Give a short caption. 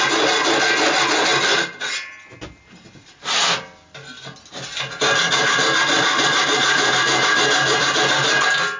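A handheld cutting tool cutting a hollow-projector opening out of an R2-D2 dome shell, a loud rasping run of rapid even strokes.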